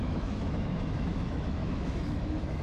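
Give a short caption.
Freight cars of a long CSX manifest train rolling past: a steady, loud rumble and clatter of steel wheels on the rails, with a few sharper clanks along the way.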